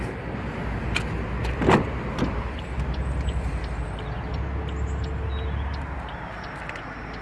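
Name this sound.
car door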